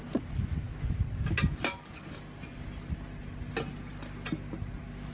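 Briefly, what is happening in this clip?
Tyre lever and tools clinking and knocking against a steel wheel rim while an old, hardened tyre is worked off by hand: scattered sharp metallic clicks.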